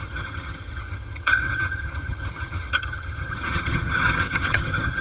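Off-road motorcycle and ATV engines idling low, with a handful of sharp knocks. The loudest knock comes about four and a half seconds in, as the low rumble swells.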